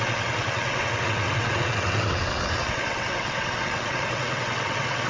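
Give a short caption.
Electric hand mixer running steadily, its beaters whipping a chilled, set mixture of shea butter and oils into a cream in a stainless steel bowl.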